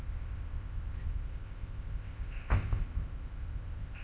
STUDNIČKOVA, Praha, Česká republika - Magpies of Albertov
evening street with magpies
Univerzita Karlova V Praze, Prague, Czech Republic, 6 October 2013